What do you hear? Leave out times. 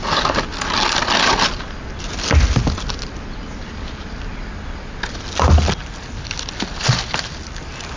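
Hands scraping and rustling through dry leaf litter and soil in short bursts.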